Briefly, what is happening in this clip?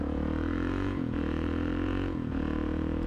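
Suzuki DR-Z400SM's single-cylinder four-stroke engine being push-started after refusing to start: rolling, scraping and knocking while the bike is pushed.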